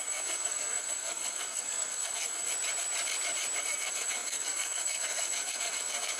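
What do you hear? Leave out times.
Hand file rasping on a steel knife blade.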